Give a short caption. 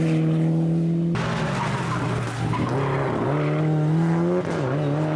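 Rally cars driven hard on a gravel stage, engines revving up and dropping back through gear changes as they pass.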